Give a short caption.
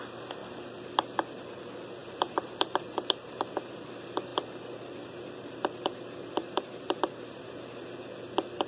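Plastic menu buttons on a Walkera Devo 10 radio-control transmitter clicking as they are pressed to scroll through settings.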